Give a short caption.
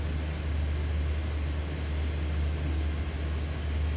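Steady low diesel idle of a standing passenger train, its Hitachi diesel-electric locomotive running unchanged throughout.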